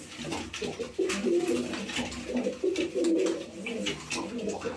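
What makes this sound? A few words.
pigeons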